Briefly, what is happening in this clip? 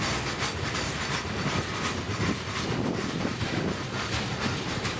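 CSX freight train's loaded centerbeam lumber cars rolling slowly past, steel wheels clattering and rumbling steadily over the rail joints, with short high wheel squeals now and then.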